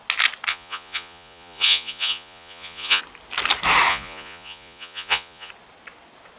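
Sharp plastic clicks and rattles from the GX1000 gaming mouse's small weight cartridge being handled and snapped open, the loudest click just after one and a half seconds in. There is a short scraping rustle about three and a half seconds in.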